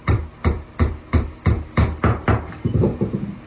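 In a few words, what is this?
hammer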